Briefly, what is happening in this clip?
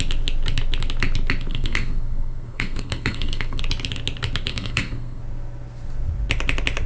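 Continuous typing on a custom mechanical keyboard with lubed 55g vintage Cherry MX Black linear switches, a carbon-fibre half plate and GMK ABS keycaps.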